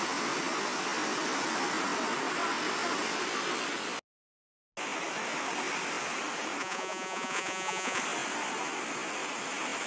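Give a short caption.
Sea surf breaking and washing up a beach.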